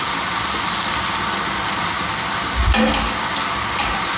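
Zolobiya dough deep-frying in hot canola oil in a pan, a steady sizzle. A single sharp knock about three seconds in and a lighter click about a second later.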